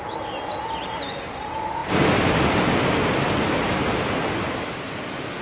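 Steady rushing noise of water sprays and machinery in a copper ore flotation plant, growing louder about one and a half seconds in.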